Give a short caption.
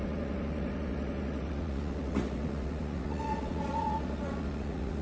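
A motor vehicle engine idling steadily close by.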